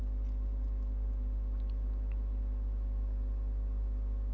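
Steady low electrical hum with faint hiss, and a few faint clicks about two seconds in.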